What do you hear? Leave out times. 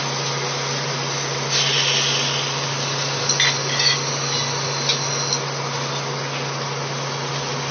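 Stuffed green chillies being laid by hand into a stainless steel pan, with scattered light knocks and clicks against the metal over a soft sizzle of spices roasting. Under it runs the steady hum of an induction cooktop.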